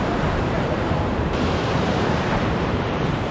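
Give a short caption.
Surf breaking and washing over rocks, a steady loud rush of churning water, with wind buffeting the microphone.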